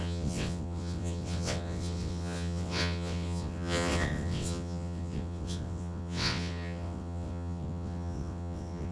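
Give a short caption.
Baseball field ambience: faint distant voices over a steady low hum. A few sharp knocks from the ball in play stand out.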